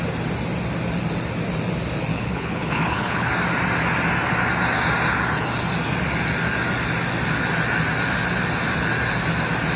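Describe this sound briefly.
Electric dog grooming clippers with a number 7 blade running steadily with a low hum while shaving a shih tzu's coat.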